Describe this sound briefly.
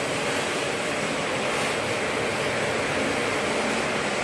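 Textile spinning machinery running on a mill floor: a loud, even rush of machine noise with a faint steady high whine.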